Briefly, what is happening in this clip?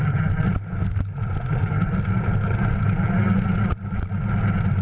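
Juiced RipCurrent S e-bike's electric motor running steadily under pedalling, with a constant low hum and a steady whine above it, carried straight to the camera through a rigid aluminium handlebar mount with no sound isolation.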